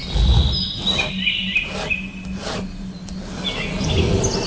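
Pen strokes scratching on paper as several curved lines are drawn, a few strokes about a second apart. Faint bird chirps sound throughout, over a low steady hum.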